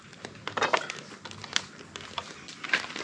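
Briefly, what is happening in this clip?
Wood fire crackling under a pot on a cinder-block hearth: scattered sharp snaps and pops at uneven intervals, over a faint steady low hum.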